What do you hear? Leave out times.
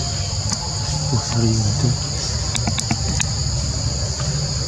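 Steady chorus of forest insects, crickets or cicadas, holding two high even pitches throughout, over a low hum.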